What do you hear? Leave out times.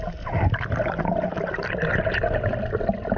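Water sloshing and bubbling as heard through an underwater camera, broken by many irregular dull knocks.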